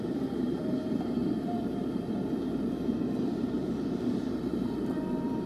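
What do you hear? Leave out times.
Propane furnace burner running steadily, melting a large charge of copper.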